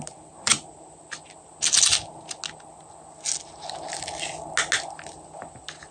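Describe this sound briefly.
Small hard-plastic containers of glitter and sequins being handled, clicked open and emptied onto slime: a string of sharp clicks and taps with short rattly rustles, over a faint steady hum.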